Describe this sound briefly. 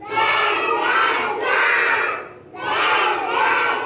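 A class of small children reciting an action rhyme together in loud, shouted unison, phrase after phrase with brief breaks between.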